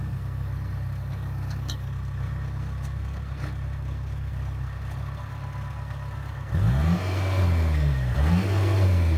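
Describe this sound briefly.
Kubota Harvest King combine harvester's diesel engine running steadily.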